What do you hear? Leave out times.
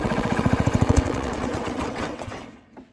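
Massey Ferguson 12 garden tractor's single-cylinder engine running with an even, steady beat.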